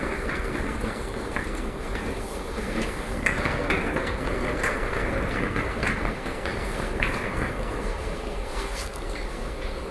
in the Station, On the platform, Binaural recordings, Zoom H4n+ Soundman OKM II
6 February 2014, 16:55